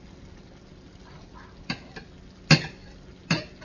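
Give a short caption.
Knife and fork clinking against a ceramic plate while slicing a cooked steak.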